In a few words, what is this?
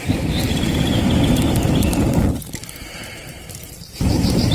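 fire blowing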